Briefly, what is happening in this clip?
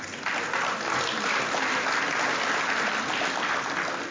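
Audience applauding.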